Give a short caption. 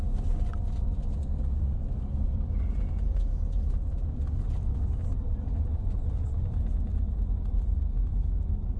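Steady low rumble of a vehicle in motion, with faint thin squealing tones and a few light clicks over it.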